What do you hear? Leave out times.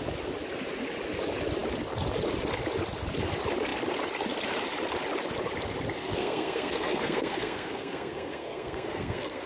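Choppy, current-driven lake water rushing and lapping close to the microphone, steady throughout.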